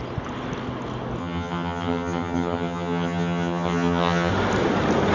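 M62M 'Gagarin' diesel locomotive running light, its engine drone growing steadily louder as it approaches, with some wind noise on the microphone.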